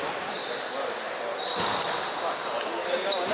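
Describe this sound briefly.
Scattered sharp clicks of table tennis balls striking tables and bats, from this and neighbouring tables, over a steady hubbub of voices in a large sports hall.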